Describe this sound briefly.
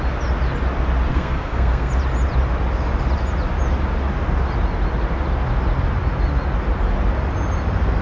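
Outdoor ambience: a steady low rumble under a noise bed.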